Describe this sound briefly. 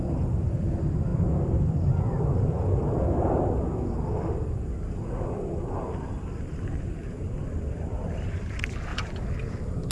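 A steady low outdoor rumble that swells and eases.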